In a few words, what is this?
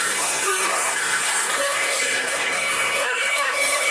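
bus horn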